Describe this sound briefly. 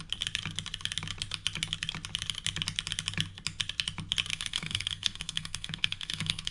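Fast, continuous typing on a Hand Engineering Haus custom mechanical keyboard: lubed and filmed retooled Cherry MX Black linear switches in a top-mounted full aluminium plate with no sound dampening, under CRP keycaps. A dense, unbroken run of keystrokes.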